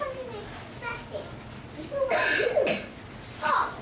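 Children's voices at a distance, with a loud, harsh vocal burst a little past halfway and a shorter one near the end.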